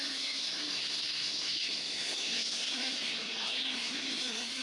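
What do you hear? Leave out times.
Racing mopeds' small two-stroke engines running hard as they lap the grass track, their pitch rising and falling as riders accelerate and ease off.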